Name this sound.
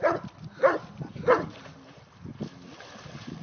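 dog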